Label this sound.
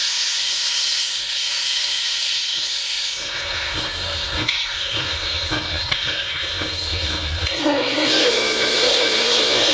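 steam locomotive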